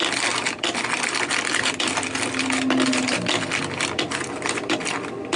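Crinkly plastic bag of Sour Jacks sour candy being handled while pieces are picked out of it, with irregular sharp crackles.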